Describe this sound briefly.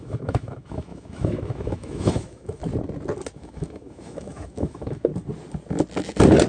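Cardboard box and plastic packaging being handled and unpacked: irregular crinkling and tearing, with knocks of hard plastic toy parts.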